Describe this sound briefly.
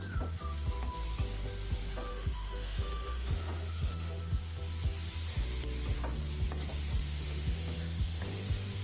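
Vegetables sizzling as they are stir-fried in a metal kadai.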